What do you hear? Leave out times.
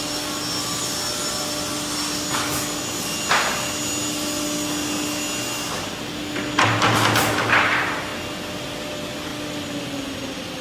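Woodworking workshop machinery running steadily with a constant hum, with sharp wooden knocks and bangs now and then.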